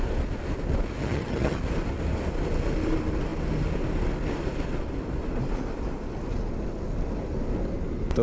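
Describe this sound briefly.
Steady wind noise on the camera microphone of a moving motorcycle, over the low drone of the bike's engine, a Bajaj Pulsar 220F single-cylinder.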